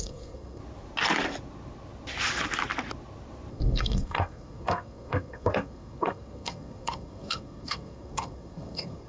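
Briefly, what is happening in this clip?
Close-up handling of makeup products: scratchy scraping and crumbling passes, with scattered sharp clicks and taps.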